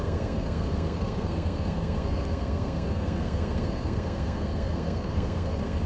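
Steady low hum and hiss of an idling vehicle engine.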